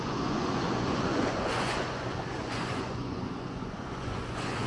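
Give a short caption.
Small Mediterranean waves breaking and washing up over sand and rocks at the water's edge.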